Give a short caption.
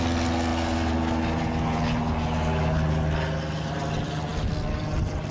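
P-51 Mustang's Packard Merlin V-12 engine running at low taxi power as the fighter rolls past, a steady propeller drone.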